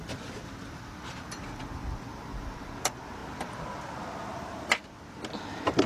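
Hands working a plastic fender liner and a wiring connector in a car's wheel well: scattered sharp plastic clicks and knocks over steady background noise, coming thick and fast in the last few seconds.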